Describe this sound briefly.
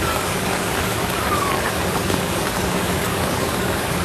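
Steady hiss of rain and flowing floodwater over the low, steady hum of a diesel-electric locomotive idling while held in the flood.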